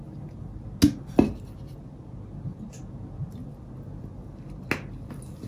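Sharp clicks from handling a plastic bottle over a mixing bowl of flour: two clicks a third of a second apart about a second in, and a lighter one near the end, against a quiet room.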